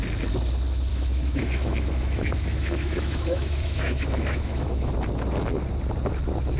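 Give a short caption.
Off-road rock-crawling buggy's engine running as it climbs a steep slickrock ledge, with scattered sharp knocks throughout. A steady low rumble of wind on the microphone lies under it all.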